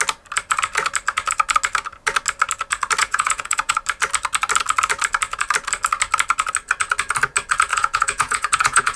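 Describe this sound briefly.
Fast typing on an AUKEY budget mechanical keyboard whose keycaps are fitted with rubber O-ring dampeners, two per key: a dense run of key clicks, still quite noisy.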